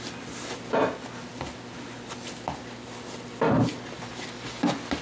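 Seitan dough being kneaded by hand on a wooden cutting board: several dull thumps at uneven intervals as the dough is pressed down and turned, the loudest a little past the middle.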